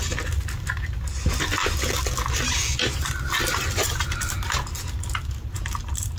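Scattered light clicks and taps of small RC-car parts and tools being handled, over a low steady hum.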